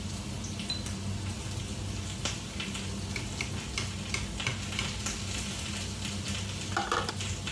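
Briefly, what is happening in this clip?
A spoon stirring curry in a stainless steel pot.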